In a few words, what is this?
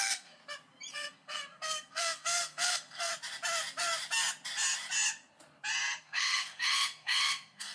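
parrot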